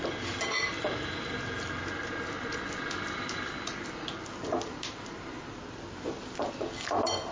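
Hands working soft, stretchy poli dough in a glass bowl, pulling off pieces and rolling them into balls: soft handling sounds with scattered light knocks against the bowl and plate, a small cluster about half a second in and a louder cluster near the end.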